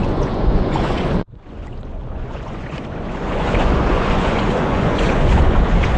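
Wind buffeting the microphone over small waves washing on a sandy shore. The sound cuts out abruptly about one and a half seconds in, then fades back up over the next two seconds.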